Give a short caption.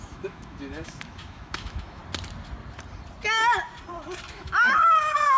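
Children on a backyard trampoline.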